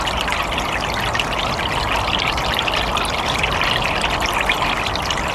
Esher, UK - Black Pond
Recording using Zoom 5, Rode NTG2 - microphone facing the ground